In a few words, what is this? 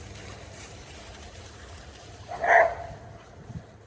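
dog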